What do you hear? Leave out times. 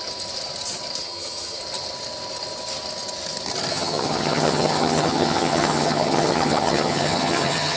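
Automatic bag closing line with crepe tape infeeder and DS-9C bag-closing sewing head running: a steady mechanical hiss and hum.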